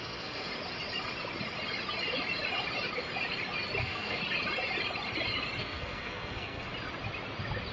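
Steady rain falling, an even hiss that grows slightly louder in the middle.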